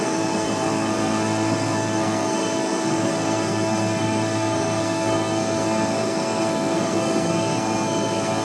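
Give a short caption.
Cabin noise of a regional jet in flight: the rear-mounted jet engines drone steadily, with several unchanging whining tones over an even rush of air.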